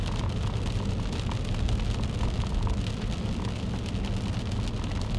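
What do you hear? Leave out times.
Storm wind and rain against a car, heard from inside.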